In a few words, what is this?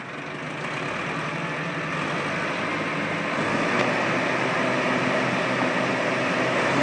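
crawler loader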